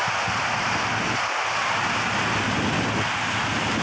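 Small waves breaking and washing onto a sandy beach: a steady rushing hiss.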